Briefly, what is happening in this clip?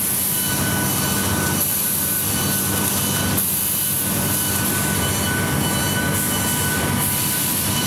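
Automatic book binding machine running.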